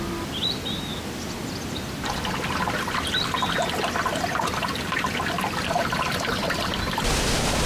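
A small stream trickling and splashing over rocks, coming in about two seconds in. Before it, the last ring of a wind bell hanging from the pavilion eaves fades out and a bird chirps once; about seven seconds in, a steady even rushing hiss cuts in abruptly.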